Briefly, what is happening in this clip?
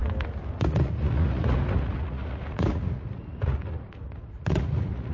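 Fireworks display: aerial shells bursting in quick, crackling succession.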